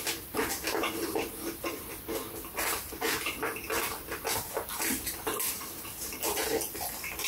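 Close-up eating sounds: chewing and wet lip smacks with scattered soft clicks of a plastic fork picking at doner kebab meat and chips in a takeaway tray. The sounds are quiet and come at irregular intervals.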